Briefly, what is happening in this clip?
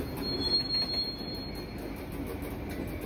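Freight train rolling slowly, its wheels clicking over the rail joints.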